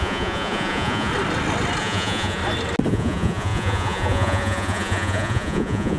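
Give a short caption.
Busy city street traffic with car horns honking, mixed with people's voices.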